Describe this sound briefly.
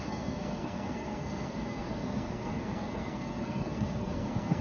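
A Taiwan Railways E200-class electric locomotive standing at the platform.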